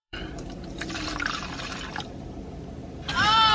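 Liquid poured from a small bottle into a cup, a steady rushing pour that stops about two seconds in, over a low hum inside a car; near the end a woman's voice rises in a high exclamation.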